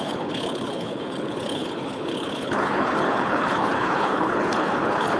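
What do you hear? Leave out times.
Forge blower spinning up.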